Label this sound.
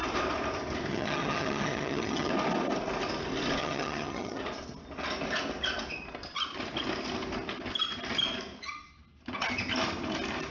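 floor jack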